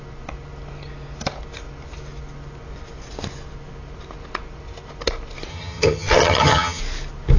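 Scissors trimming the edges of watercolor paper in sparse light snips, then louder rustling of the paper being handled and a sharp knock on the table near the end.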